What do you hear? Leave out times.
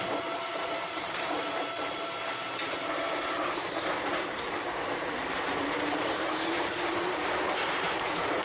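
Electric commuter train heard from on board as it pulls away. A motor hum rises in pitch as it accelerates.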